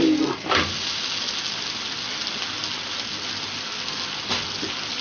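Msemen flatbread sizzling as it fries on a large hot metal pan. About a second in there is a sharp slap as it is flipped over onto the pan, then a steady sizzle.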